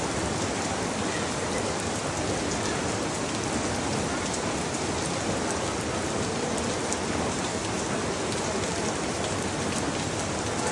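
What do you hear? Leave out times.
Steady rain falling on the leaves of a mango tree, an even hiss that holds without a break.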